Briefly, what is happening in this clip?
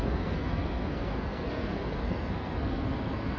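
Union Pacific mixed freight train passing at speed, its cars' wheels running on the rails in a steady, even noise.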